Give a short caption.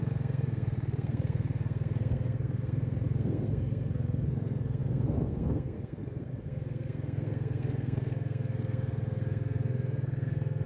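Motorcycle engine running steadily while riding.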